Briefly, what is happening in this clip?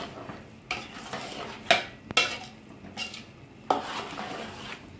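Metal spoon stirring rice through thick sugar syrup in a stainless-steel pot, scraping the pot and knocking against its sides at an irregular pace.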